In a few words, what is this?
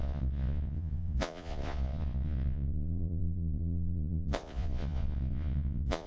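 rifle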